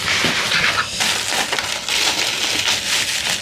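Packaging rustling and crinkling as a parcel is opened by hand: a steady run of scratchy crackles and tearing noises.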